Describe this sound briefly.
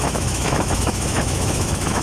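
Engine of a wooden river boat running steadily underway, a low knocking rumble, under a constant hiss of wind and water.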